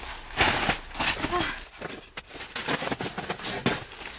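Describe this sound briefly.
Rustling and scattered sharp knocks of camping gear being handled and set down on a tent groundsheet, as a wooden table and a metal heater are moved.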